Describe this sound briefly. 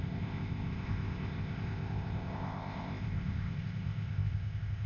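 Sport motorcycle's V-twin engine at full track pace, heard from on board.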